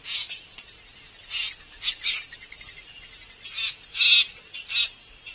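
A string of about seven short, harsh, rasping bird calls at irregular intervals, the loudest about four seconds in.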